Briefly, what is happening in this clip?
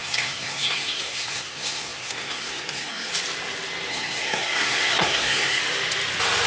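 Steady hiss with light clinks and knocks of bowls and utensils being handled while noodles are served.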